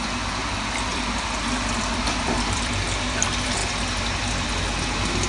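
Kitchen tap running in a steady stream into a stainless-steel sink.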